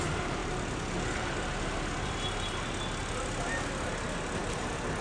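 Steady street noise of road traffic, an even hum with no distinct events.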